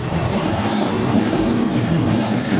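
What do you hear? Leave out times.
A train passing over a level crossing at speed, with rumbling wheels on the rails.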